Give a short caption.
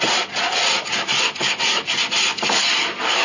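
A wooden piece being sanded by hand in quick, even back-and-forth strokes to fit it into place against the pinblock.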